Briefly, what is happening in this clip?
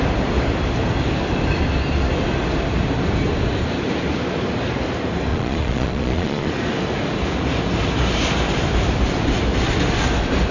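Autorack freight cars rolling past at track side, their steel wheels running steadily on the rails.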